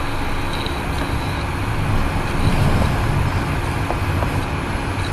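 A steady low rumble of background noise, with no speech.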